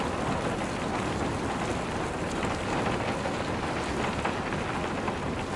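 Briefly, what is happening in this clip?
Rainstorm: rain falling steadily in an even, unbroken hiss.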